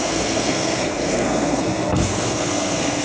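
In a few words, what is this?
carpet extractor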